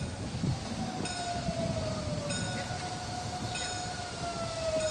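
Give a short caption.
CAF-UTA 3700 light-rail tram pulling into a station, with a steady whine that slowly falls in pitch as it slows, over a low rumble.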